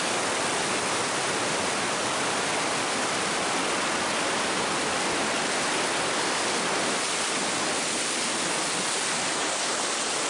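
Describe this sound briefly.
Fast-flowing river water rushing and churning around a person's feet, a loud, steady rush.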